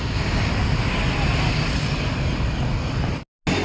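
Street traffic noise: a steady wash of passing cars and motorbikes. It breaks off for a moment near the end, then resumes.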